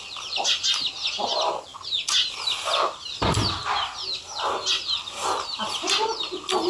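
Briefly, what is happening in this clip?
Chickens clucking, with many short falling chirps of small birds over them and a few sharp clicks.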